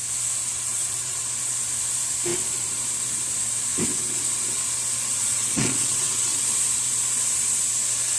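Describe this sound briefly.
Seasoned carne asada steak pieces sizzling steadily in a frying pan as they are turned over, with occasional light knocks of the spatula against the pan.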